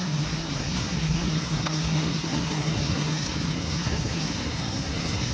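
A steady low hum over a constant hiss, unchanging in level throughout.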